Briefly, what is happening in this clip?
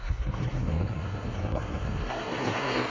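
Wind rumbling on the microphone over the wash of sea waves, swelling and easing a few times.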